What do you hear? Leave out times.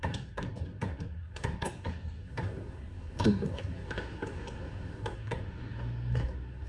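Scattered, irregular metallic clicks and knocks as a hydraulic floor jack is slowly lowered by its handle, letting the BMW's rear trailing arm carrier come down.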